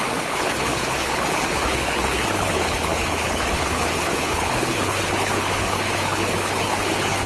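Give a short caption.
Shallow rocky stream running, a steady rush of flowing water that doesn't change.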